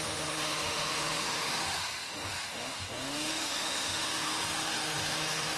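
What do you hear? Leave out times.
Two-stroke petrol hedge trimmer running at high revs as it cuts lavender stalks.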